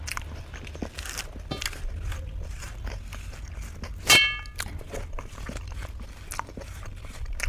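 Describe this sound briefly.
Close-up mouth sounds of chewing a raw lettuce leaf: wet clicks and crunches, with fingers smearing food on a steel plate.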